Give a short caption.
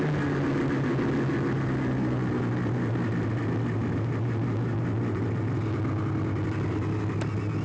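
Snowmobile engine heard from on board.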